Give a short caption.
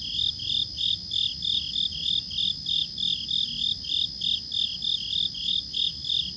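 Night-singing insects, likely crickets or katydids: a rapid, even chirping layered over a steady high-pitched trill.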